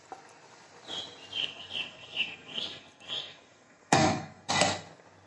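A run of about five short, high chirps, then two sharp knocks about half a second apart, the loudest sounds here.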